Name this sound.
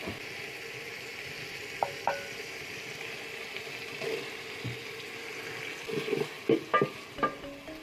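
frying food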